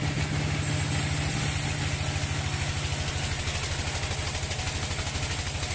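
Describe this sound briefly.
Band sawmill running steadily with a low, even hum.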